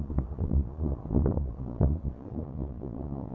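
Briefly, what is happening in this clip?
Thunder from a storm: wind buffets the phone microphone throughout.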